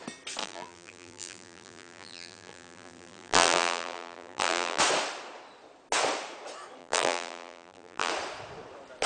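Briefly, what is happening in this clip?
Pistol shots fired during a practical shooting stage.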